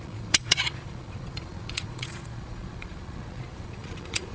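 A handful of light metallic clicks and taps as a drum brake shoe and its parking brake lever are handled and set against the backing plate, the sharpest about half a second in, over a faint low hum.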